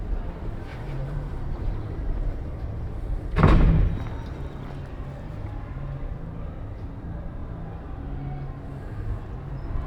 Ascolto il tuo cuore, città. I listen to your heart, city. Several chapters **SCROLL DOWN FOR ALL RECORDINGS** - Afternoon walk with bottles in the garbage bin in the time of COVID19 Soundwalk
"Afternoon walk with bottles in the garbage bin in the time of COVID19" Soundwalk
Chapter XLV of Ascolto il tuo cuore, città. I listen to your heart, city
Monday April 13th 2020. Short walk in San Salvario district in Pasquetta afternoon, including discard of bottles waste, thirty four days after emergency disposition due to the epidemic of COVID19.
Start at 2:36 p.m. end at 3:00 p.m. duration of recording 23'34''
The entire path is associated with a synchronized GPS track recorded in the (kml, gpx, kmz) files downloadable here:
Piemonte, Italia, 13 April 2020